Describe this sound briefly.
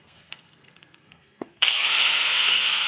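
Light clicking and handling as a disc is fitted to a handheld angle grinder.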